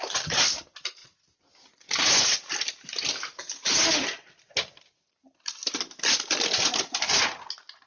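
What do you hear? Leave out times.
Brown packing tape being picked at and ripped off a cardboard parcel box.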